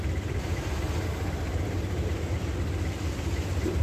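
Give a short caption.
Diesel engine of a passenger jeepney idling with a steady low rumble, heard from inside the cab.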